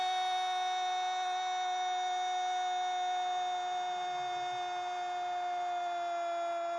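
A football commentator's drawn-out goal cry. One vowel of 'gol' is held on a single steady high pitch for nearly eight seconds, sagging slightly just before it breaks off.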